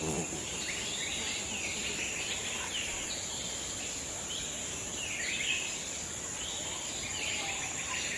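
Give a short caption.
Outdoor ambience of insects and birds: a steady high insect drone under frequent bird chirps.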